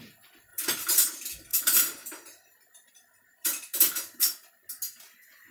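Dishes and metal utensils clattering and clinking as they are handled on a kitchen counter. There are two spells of clatter, the first about a second in and the second near four seconds, then a few lighter clinks.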